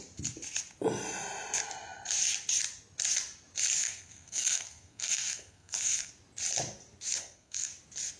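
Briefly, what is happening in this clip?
Close hands handling paper or a small white object: rustling, crinkling and scraping.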